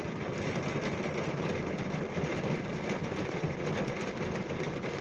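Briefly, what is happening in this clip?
Heavy rain drumming on a car's roof and windscreen, heard from inside the cabin.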